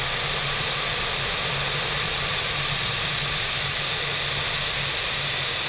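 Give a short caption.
Airflow rushing over a wing-mounted camera on an ASK 21 glider in flight, a steady loud roar with a thin high whistle running through it. The glider has no engine, so the sound is wind, not a motor.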